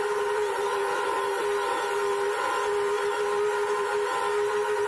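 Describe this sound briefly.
FPV quadcopter drone's electric motors and propellers whining at a steady high pitch, as heard from the 360 camera mounted on the drone.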